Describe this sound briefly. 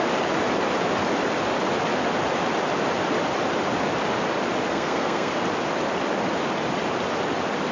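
Steady rushing of river water over rocky rapids, slowly fading out.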